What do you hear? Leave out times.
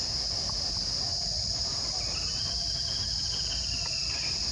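Steady high-pitched insect chorus, with a few scattered bird calls.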